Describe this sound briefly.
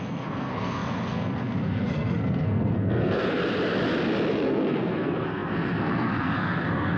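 Jet aircraft engine noise.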